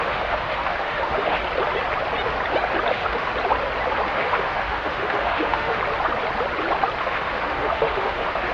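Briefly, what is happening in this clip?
Mountain stream flowing over rocks: a steady rush of water with small splashes and babbling throughout.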